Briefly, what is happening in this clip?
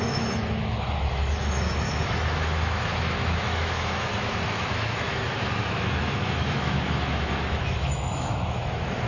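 Nova Bus RTS-06 transit bus with its diesel engine running steadily as it stands at a stop.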